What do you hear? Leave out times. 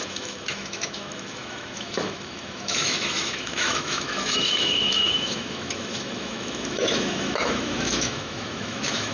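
A steel container clinking and knocking against a bowl as raw chicken pieces are tipped into the marinade: scattered, irregular clinks and knocks with quiet gaps between them.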